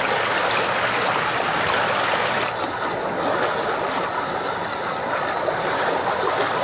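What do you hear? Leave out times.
Steady rush of flowing stream water.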